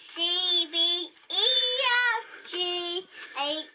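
A young boy singing in a high voice: a handful of drawn-out notes with short breaks between them, one sliding up and then down in pitch.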